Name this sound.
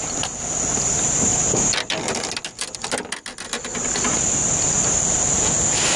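insects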